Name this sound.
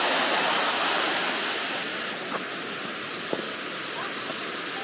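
waterfall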